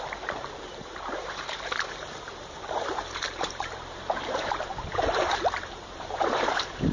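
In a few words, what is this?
wading footsteps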